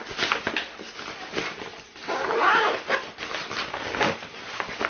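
Fabric backpack being handled: rustling cloth and the small clicks and knocks of its straps, pockets and fittings. About two seconds in comes a louder, noisier sound lasting under a second.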